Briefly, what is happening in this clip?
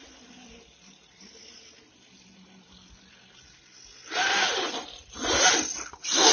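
Electric RC crawler truck driven in repeated bursts of throttle: motor and gear drivetrain whirring, with tyres scrabbling and spraying dirt. The bursts start and stop many times.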